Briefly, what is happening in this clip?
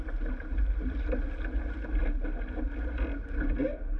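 Sailboat under way: wind buffeting the onboard camera's microphone over rushing water and small knocks from the boat.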